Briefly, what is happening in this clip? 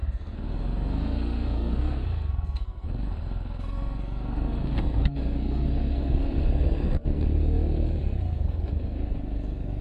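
Motorcycle engine running on the move, its note rising several times with the throttle, over a heavy steady low rumble, with a few brief knocks.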